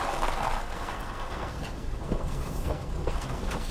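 Fiat Ducato campervan driving, heard from inside the cab: a steady low rumble of engine, tyres and wind, with a few faint light clicks and rattles.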